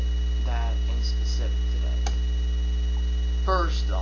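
Loud, steady electrical mains hum running under the recording, with a few short bits of quiet speech and a single click a little over two seconds in.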